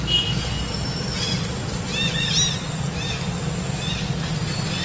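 Outdoor ambience: a steady low rumble with many short, high chirps scattered through it, thickest about halfway through.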